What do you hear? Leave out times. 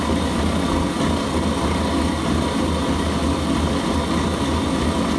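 AMMCO brake lathe running with a worn arbor held in its turning spindle to lap the arbor into the spindle taper: a steady motor whine over a continuous gritty grinding and scraping of metal on metal.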